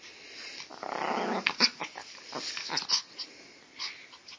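Pomeranian growling and snarling in fits and starts, with sharp snaps as it lunges at a hand reaching toward it: guarding the person it sits on against being touched.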